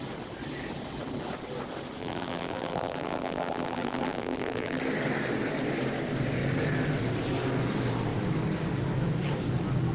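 Several dirt-track sportsman modified race cars' V8 engines running together, growing louder about three seconds in.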